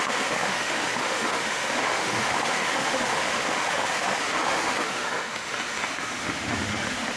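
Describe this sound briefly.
Heavy rain falling steadily on wet muddy ground and foliage.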